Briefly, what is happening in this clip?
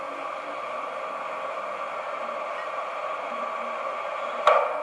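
Steady background hiss and hum of an old play recording.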